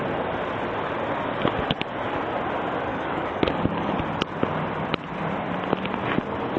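A Lamborghini Gallardo Superleggera's engine heard as a steady rush as the car drives off, with a scatter of sharp pops and cracks from about one and a half seconds in.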